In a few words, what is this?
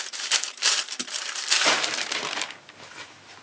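plastic bag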